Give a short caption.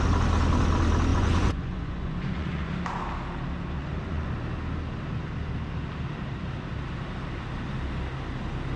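Heavy lorry's diesel engine running steadily.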